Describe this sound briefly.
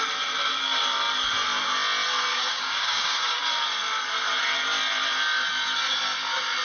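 A few light knocks and clicks.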